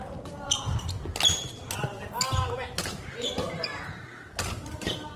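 Badminton rackets striking a shuttlecock during a rally: two sharp hits with a brief ringing tone about a second and a half and a second in, the second the loudest. Players' voices are heard around and after the hits.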